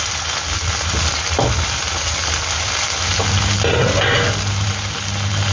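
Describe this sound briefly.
Slices of Chinese New Year cake sizzling as they pan-fry in oil in a wok.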